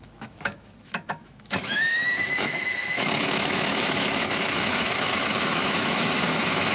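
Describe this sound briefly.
A car engine runs steadily while towing a caravan.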